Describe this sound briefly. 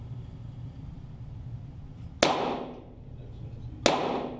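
.22 Walther GSP target pistol shots.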